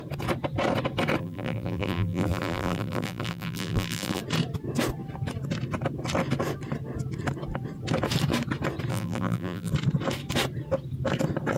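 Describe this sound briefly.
LEGO bricks being handled and pressed together: irregular small plastic clicks, taps and scrapes against a tabletop.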